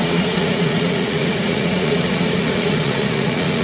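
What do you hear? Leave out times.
Turbomeca gas-turbine engine running on a test stand with a high turbine whine.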